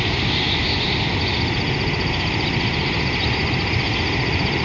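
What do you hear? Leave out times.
Savanna bush ambience: a high, thin insect trill that stops and starts over a steady hiss of insects, with scattered short bird chirps, over a constant low rumble.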